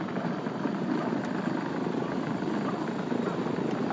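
Battery-powered ride-on toy truck driving on asphalt: its plastic wheels and electric drive make a steady, even rolling rattle.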